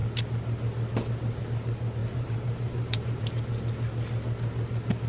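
A steady low hum that pulses evenly, with a few light, scattered clicks of plastic clothes hangers being handled.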